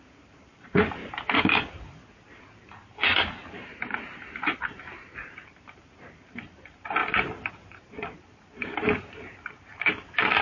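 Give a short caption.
Irregular clicks, knocks and short rattles from a hand-worked Lego-brick candy dispenser: plastic bricks snapping and sliding as wrapped Starburst candies are pushed out onto a wooden board.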